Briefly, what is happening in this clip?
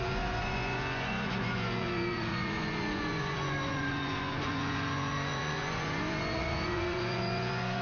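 Porsche 911 GT3 Cup's naturally aspirated flat-six heard from inside the cockpit at racing speed, climbing in pitch under full throttle and dropping abruptly at each upshift, with stretches where the note falls away as the car slows for corners.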